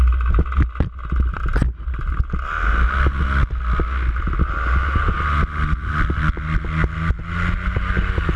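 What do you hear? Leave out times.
Paramotor engine running on a powered paraglider.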